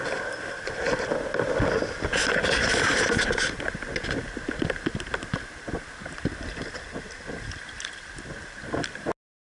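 Shallow stony stream water gurgling close to the microphone, with many irregular clicks and knocks, loudest for a second or two near the middle and fading after. The sound cuts off suddenly about a second before the end.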